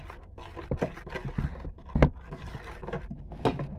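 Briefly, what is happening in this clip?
Spoon scraping and clicking against the sides of an enamel basin as a thick cream-and-egg batter is stirred by hand, in quick, irregular strokes.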